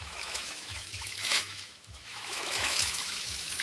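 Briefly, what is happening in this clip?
A cast net being hauled out of the water, with splashing and water streaming and dripping off the mesh.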